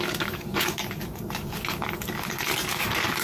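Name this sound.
plastic bag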